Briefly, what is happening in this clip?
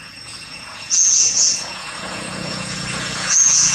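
Outdoor insect chorus.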